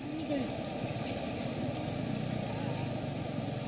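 Steady rushing noise of a river in flood, with faint voices in the background.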